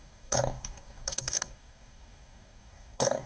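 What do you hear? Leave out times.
A string of about ten shots from a shrouded PCP air rifle.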